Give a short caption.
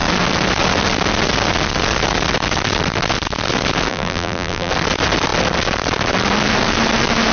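Yamaha side-by-side's engine under hard throttle, heard from inside the open cockpit under heavy wind and track noise, its revs rising and falling.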